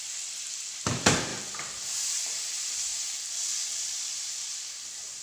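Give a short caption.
Chopped onion sizzling in melted butter in a stainless steel pan while it is stirred with a wooden spoon.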